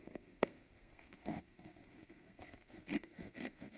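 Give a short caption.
Close, rapid tapping.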